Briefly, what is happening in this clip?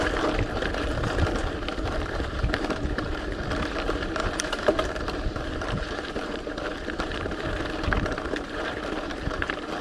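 Mountain bike rolling over a gravel forest road: a steady rumble of knobby tyres on loose stones, mixed with wind buffeting the handlebar camera's microphone.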